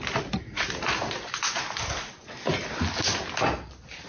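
Footsteps moving over debris on the floor: a few light crunches and clicks with soft low thumps at irregular spacing.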